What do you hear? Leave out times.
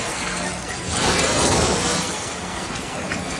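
Small surf waves washing around the legs in shallow water, with wind buffeting the microphone.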